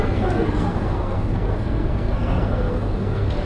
aternoon in the shopping mall, different spoken languages, people on the central moving staircase, dense acoustic
soundmap nrw social ambiences/ listen to the people - in & outdoor nearfield recordings